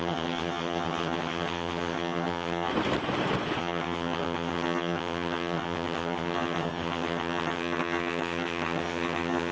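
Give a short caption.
Steady road noise of a moving vehicle: engine, tyres and rushing wind, heard from on board as it drives along.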